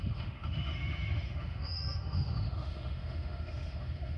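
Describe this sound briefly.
WDM-3A diesel-electric locomotive, with its 16-cylinder ALCO 251 engine, running with a steady low rumble as it hauls a long covered-wagon freight train slowly toward the listener.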